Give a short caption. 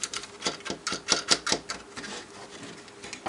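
Irregular small metal clicks and taps as an M8 nut and washer are fitted by hand onto a threaded rod, with the metal parts knocking against the mount.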